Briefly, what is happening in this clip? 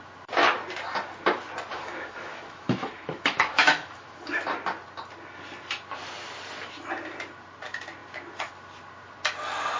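Small clicks, knocks and rustles of wires and hand tools being handled against aluminium panel frames.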